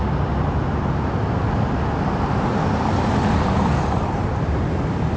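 City street traffic: a steady low rumble, with a car passing about three and a half seconds in, its tyre hiss swelling and fading.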